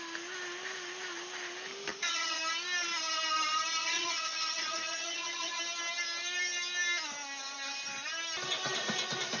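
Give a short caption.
Angle grinder with a wire wheel brush running and scrubbing rust off steel fan parts: a steady whine with a scratchy hiss over it. The pitch sags and wobbles whenever the brush is pressed into the metal.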